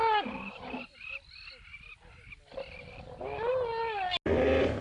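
White rhinoceros calf giving high, whining squeals: one about a second long at the start that rises and falls, a second shorter one near four seconds, with short faint chirps between. A little after four seconds a loud, rough, deep noise starts abruptly.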